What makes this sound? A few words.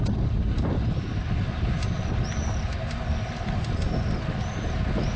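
wind noise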